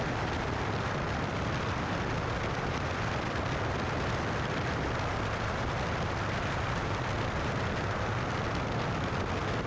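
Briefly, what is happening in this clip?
Cessna 172 in cruise flight heard from an outside-mounted camera: a steady rush of wind over the microphone with a low engine and propeller drone underneath.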